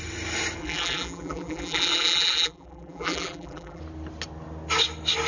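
Aerosol carburetor cleaner sprayed through a thin extension straw into the clogged PCV passage of the intake manifold, in several hissing bursts, the longest and loudest about one and a half seconds in. A steady low hum runs underneath.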